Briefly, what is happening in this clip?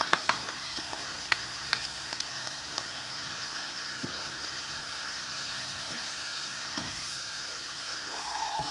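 Chicken and grated carrot filling sizzling steadily in oil in a non-stick wok.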